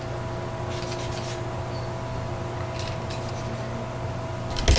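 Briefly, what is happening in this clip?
PC parts being handled and fitted onto a motherboard.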